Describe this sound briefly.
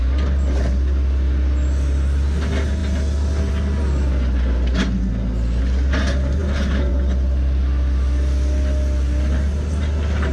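Heavy machine's diesel engine running steadily under load, heard from inside the operator's cab, with a strong low drone and a few short clanks as the boom works.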